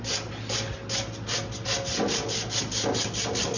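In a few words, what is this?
brush on coil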